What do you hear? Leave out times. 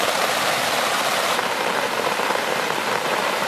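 Steady rain falling on a nylon tent fly and the surrounding forest vegetation, a continuous hiss.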